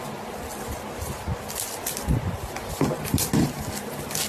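Plastic cling wrap being handled and pressed down over a pork chop on a chopping board: a few scattered crinkles and light knocks.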